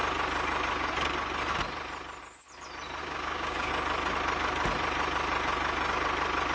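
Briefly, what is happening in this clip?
Tractor engine running steadily with a fast low chug.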